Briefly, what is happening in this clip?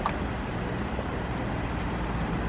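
Steady city outdoor ambience: a low, even traffic rumble.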